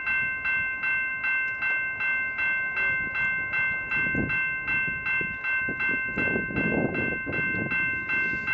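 Railroad crossing warning bell ringing steadily at about three strokes a second, with the low rumble of an approaching diesel commuter train swelling in the second half.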